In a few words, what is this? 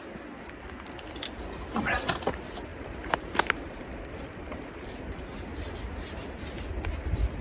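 wind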